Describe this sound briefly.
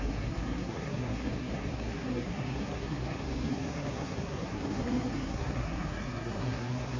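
Steady city road traffic: buses, cars and trucks running on a busy multi-lane street, an even, unbroken din.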